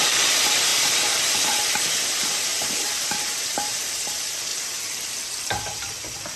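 Hot-oil tempering (baghar) of fried garlic, dried red chillies and mustard seeds sizzling loudly as it hits a pot of cooked haleem. The sizzle fades steadily as the oil cools. A couple of light knocks come near the end.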